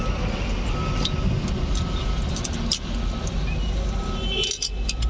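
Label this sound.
hand tools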